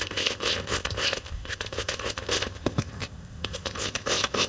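Hand spray bottle squirted over and over in short, irregular hissing spurts, leak-check spray being applied to the hose connections and T fitting of a pressurised leak tester.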